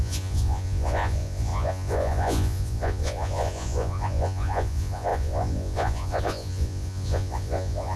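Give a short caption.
Francolins feeding at a plastic bottle of seed: quick soft pecking, scratching and clicking, mixed with small squeaky calls, over a steady low rumble.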